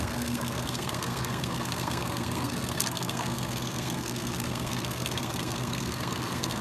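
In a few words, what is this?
swamp cooler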